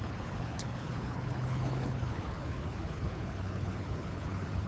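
Steady low rumble of road traffic, with one vehicle's engine hum standing out briefly about a second in.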